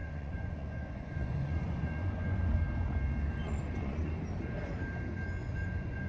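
Railroad grade-crossing warning bells ringing in steady high tones while the crossing gates lower for an approaching SunRail commuter train. Under the bells runs a low rumble from the train, louder from about half a second in.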